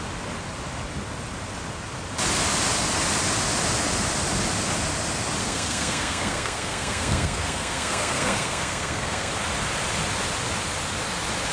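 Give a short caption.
Ocean surf on a rocky shore.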